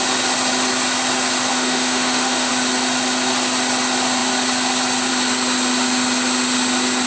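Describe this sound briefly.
Tool post grinder running steadily while its freshly dressed wheel rough-grinds the R8 taper on a steel arbor turning in the lathe, throwing sparks.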